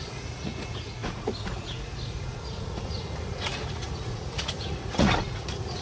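Steady low outdoor background with a few faint clicks, and one sharp, loud thump about four and a half seconds in.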